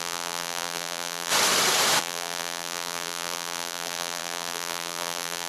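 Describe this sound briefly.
Steady rushing and splashing of muddy paddy water churned by a Kobashi TX313 puddling harrow pulled through a flooded rice field, with the tractor's engine faint underneath.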